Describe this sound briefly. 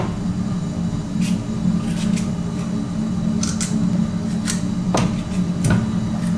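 Knife cutting carrots into small pieces by hand over a plastic container.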